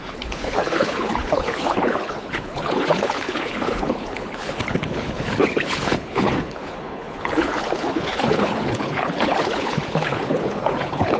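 Water splashing and sloshing around a small paddled boat on a river: an irregular run of paddle splashes and sharp watery strokes.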